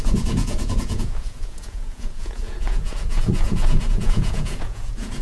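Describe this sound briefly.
Cotton rag buffing back and forth over a finished wooden chair leg, wiping off excess soft wax filler from a filled spot.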